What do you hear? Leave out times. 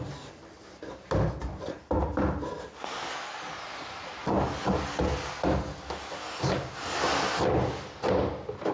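An OSB patress board being pushed and knocked into place by hand between timber studs: a run of irregular wooden knocks and thuds, with scraping as the board slides against the framing.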